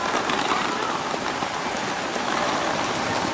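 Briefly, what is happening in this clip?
Hard-shell suitcase wheels rolling over brick paving: a steady hiss with a fine rattle.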